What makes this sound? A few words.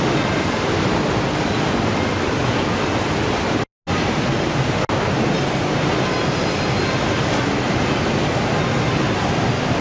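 factory machinery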